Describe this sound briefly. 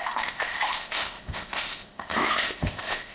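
Plastic shrink-wrap and cardboard of a sealed trading-card box crinkling and crackling as the box is unwrapped and opened by hand, in a quick, irregular run of crackles.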